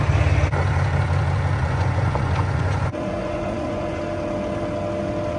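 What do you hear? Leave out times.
Cummins 6.7-litre inline-six turbo-diesel in a 2017 Ram pickup idling with a steady low rumble.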